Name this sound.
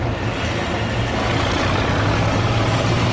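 freight train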